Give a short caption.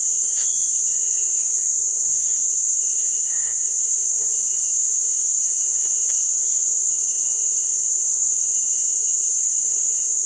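Insect chorus droning without a break at one high pitch, with fainter steady notes lower down.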